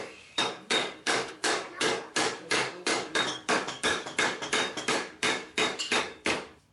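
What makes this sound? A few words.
forging hammer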